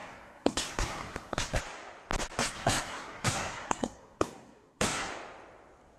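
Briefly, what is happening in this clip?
A bundle of Korsar-1 firecrackers going off in a rapid, irregular string of about twenty sharp bangs.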